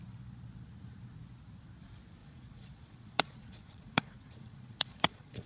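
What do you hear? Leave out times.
Six sharp hand slaps from a changquan wushu form.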